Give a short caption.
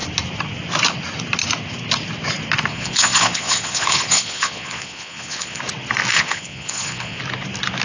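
Light metallic clinks and rattles scattered throughout: a Stihl chainsaw's chain being taken off its bar by hand.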